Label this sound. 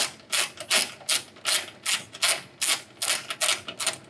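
hand tool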